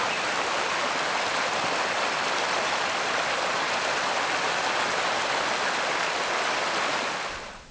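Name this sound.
stream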